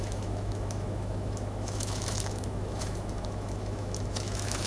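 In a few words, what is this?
plastic bag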